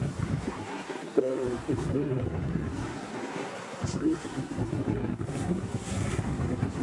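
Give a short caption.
Loud, gusty wind buffeting the microphone aboard a sailing boat, with sea noise underneath.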